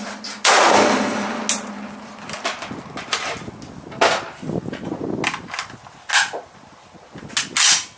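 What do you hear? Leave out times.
Swiss Arms PE 90 semi-automatic rifle (the civilian SIG 550, in 5.56x45 mm NATO) firing single shots, each ringing out briefly.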